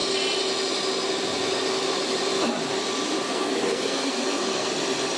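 Steady whine of radio-controlled scale construction models' electric drive motors and hydraulic pumps, holding one constant tone, with a motor briefly changing pitch about two and a half seconds in.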